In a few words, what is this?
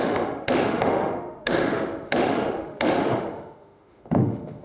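hammer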